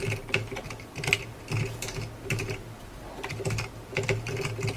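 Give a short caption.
Typing on a computer keyboard: quick, irregular key clicks in runs, with short pauses between them.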